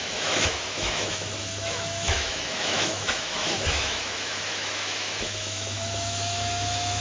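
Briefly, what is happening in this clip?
Vacuum cleaner running with its hose nozzle worked over fabric sofa upholstery, a steady rushing hiss with a motor whine that rises and dips in pitch. Scattered sharp knocks and bumps come through along the way.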